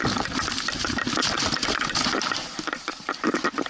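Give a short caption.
Mountain bike riding down a rough forest trail: the bike rattles with a fast, uneven run of sharp clicks and knocks as the tyres run over dry leaves, roots and stones.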